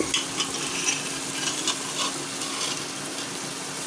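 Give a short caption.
A steel ladle stirs a frying tomato masala in a pressure cooker, clinking and scraping against the pot over a light sizzle.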